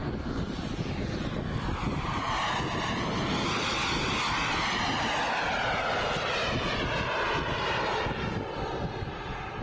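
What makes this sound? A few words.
model jet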